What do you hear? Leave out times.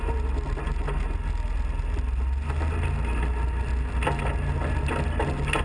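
Off-road kart's engine running as it drives over a rough gravel road, with heavy low rumble and gravel crunching and knocking under the tyres.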